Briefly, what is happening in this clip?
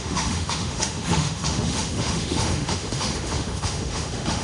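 Shod horse hooves clip-clopping at a walk on a cobbled street while pulling a carriage.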